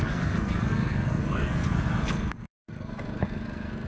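A car engine idling steadily, broken by a brief silent gap about two-thirds of the way through.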